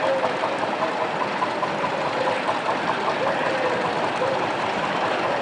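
Vintage engine running steadily, with an even background noise.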